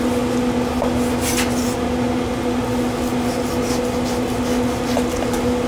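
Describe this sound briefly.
A carving knife slicing through a roast prime rib on a wooden cutting board: soft sawing strokes.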